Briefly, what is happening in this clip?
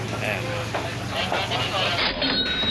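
Commuter train and station background: a steady low hum with people talking nearby.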